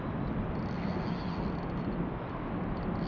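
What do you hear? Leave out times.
Steady wind and water noise on an action-camera microphone over open water, with a low steady hum underneath.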